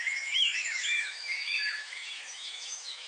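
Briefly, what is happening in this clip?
Wild birds chirping and singing together in a dense chorus of many short, high calls and trills, overlapping without a break.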